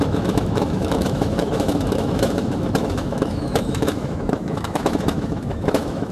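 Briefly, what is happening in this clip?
A shop's stock of firecrackers set off by a fire: a dense, unbroken crackle of many small bangs and pops over a heavy low rush.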